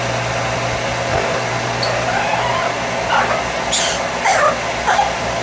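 Yellow-naped amazon parrot giving faint wavering whistles, then about four short, sharp squawks in the last two seconds, over the steady whir of a blow dryer.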